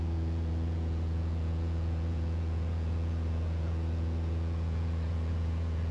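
Single-engine Cessna's piston engine and propeller droning steadily in cruise, heard inside the cabin as a loud, even, low hum.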